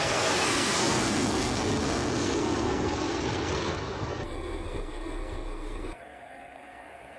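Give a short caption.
Su-34's twin AL-31F turbofan jet engines running at takeoff power with afterburners lit: a loud, even rush.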